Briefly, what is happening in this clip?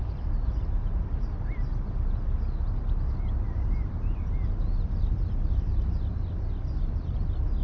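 Outdoor ambience of many small birds chirping and twittering over a steady low rumble, with a few clear rising call notes standing out now and then.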